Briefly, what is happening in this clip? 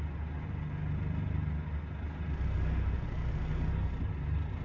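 Scania DC9 five-cylinder diesel engine of a Scania K320IB coach running with a steady low drone.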